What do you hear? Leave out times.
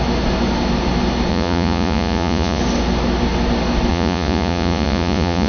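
A steady low hum.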